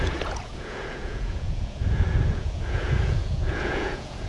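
A man breathing close to the microphone, about four soft breaths roughly a second apart, over a low steady rumble.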